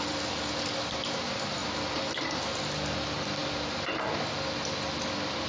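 Hot cooking oil sizzling in a frying pan as whole cumin seeds go in. There are a few light pops, and two louder bursts of spluttering about two and three and a half seconds in, over a faint steady hum.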